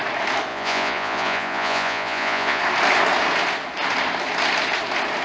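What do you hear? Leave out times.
Screacher sailcloth rustling steadily as the sail is rolled up on a Code Zero furler.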